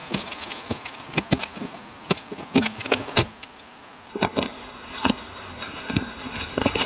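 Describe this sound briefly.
Rustling of bags and bedding with scattered knocks and bumps as things are shifted about inside a small car.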